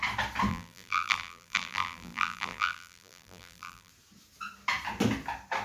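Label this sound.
whiteboard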